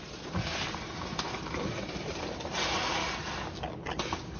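Soft hiss and bubbling of a pot of creamy soup simmering under a heap of fresh spinach leaves. The hiss swells a little past the middle, and a few light clicks come near the end.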